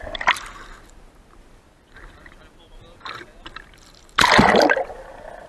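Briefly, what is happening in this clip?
Muffled underwater recording through a camera's waterproof housing: a steady dull drone.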